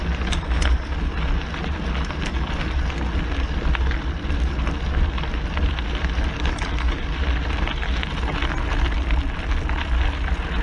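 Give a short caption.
Mountain bike rolling fast down a loose gravel track: a steady rush of tyre noise over stones under a heavy wind rumble on the microphone, with scattered sharp clicks and rattles from gravel and the bike.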